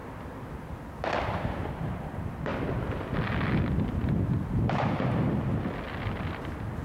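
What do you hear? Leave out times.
Amateur fireworks going off.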